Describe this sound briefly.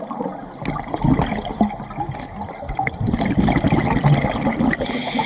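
Scuba diver breathing through a regulator underwater.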